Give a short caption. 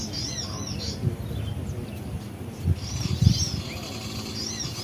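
A bird-lure recording of mixed small-bird calls playing through a speaker: rapid, high arched chirps in repeated bursts with short gaps between them. Low thumps and rumble run underneath.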